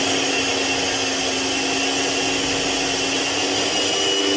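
Panasonic electric stand mixer running steadily with a motor whine, its beaters whisking cake batter in the bowl; the pitch of the whine shifts slightly about four seconds in.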